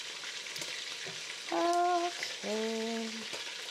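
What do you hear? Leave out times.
Pieces of meat frying in hot oil in a large pot: a steady sizzle with a few small pops.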